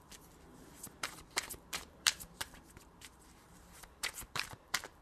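A deck of divination cards being shuffled and handled by hand: a string of soft, irregular snaps and flicks.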